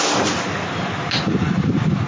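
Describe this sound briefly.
Hammer blows on a red-hot steel axe blank on a post anvil, driving a punch held in tongs into the hot metal.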